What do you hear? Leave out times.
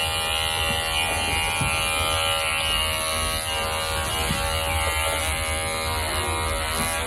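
Cordless pet clipper, a Wahl Bravura, running with a steady electric hum as it shaves a Persian cat's matted coat.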